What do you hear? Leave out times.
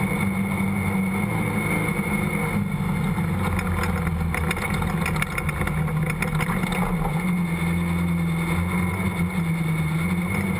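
Off-road dune buggy's engine running hard while driving over sand dunes, its pitch rising and falling repeatedly as the throttle changes.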